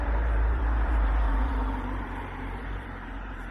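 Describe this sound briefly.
A car drives past on the road.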